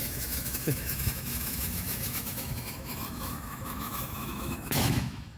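A ground-planted firework tube hissing and spitting sparks as it burns for about five seconds, then firing once with a loud, sharp burst about four and a half seconds in as its shell launches.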